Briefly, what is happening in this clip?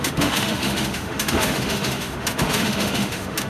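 Semi-automatic carton stitcher running: its wire stitching head clacks in quick series as it drives wire staples into corrugated boxes, over the steady hum of its motors and feed rollers.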